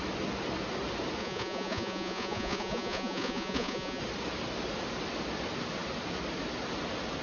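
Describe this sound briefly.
Lionel O gauge steam locomotive and its cars running on three-rail metal track: a steady rushing rumble of the wheels on the rails.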